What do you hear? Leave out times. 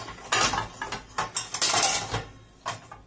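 Wire dish rack of a Bosch SMS66GW01 dishwasher, loaded with steel plates and pans, being pushed back into the tub.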